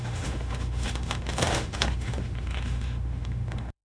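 Thin plastic sheeting of a deflated inflatable toy crinkling and rustling as it is pulled from its box and bunched up in the hands, with irregular crackles throughout. It cuts off suddenly near the end.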